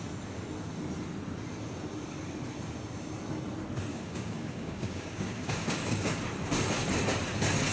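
Train running along the station tracks, getting louder from about five and a half seconds in, with a growing run of short clicks from the wheels over the rails.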